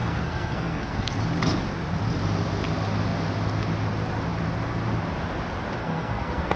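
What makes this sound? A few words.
traffic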